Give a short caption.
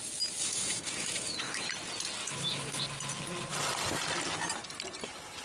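Rohu fish pieces frying in oil in an aluminium wok.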